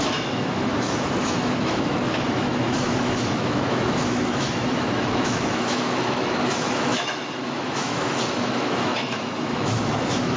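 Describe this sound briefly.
Tromp and Autobake cupcake and muffin production line running.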